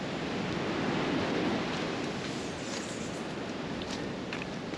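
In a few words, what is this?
rooster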